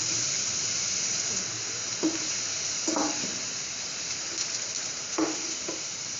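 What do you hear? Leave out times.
Red lentil toast sandwich shallow-frying in hot oil in a pan.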